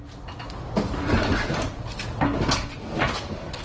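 Steel mini pallet jack being pulled out over a cargo van's rear floor by its handle: repeated metal clanks, knocks and scraping rattles.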